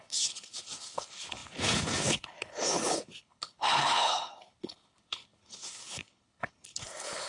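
A man's heavy breaths and sighs after gulping a drink, with one loud open-mouthed "ahh" about three and a half seconds in. Short clicks and tissue rustles come between the breaths.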